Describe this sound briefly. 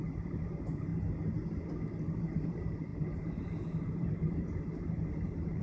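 Jet airliner cabin noise while taxiing: a steady low engine drone with a constant hum and a rumble underneath, and a few faint clicks.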